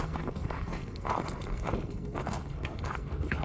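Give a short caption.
Footsteps crunching on a gravel trail, several people walking at an uneven pace.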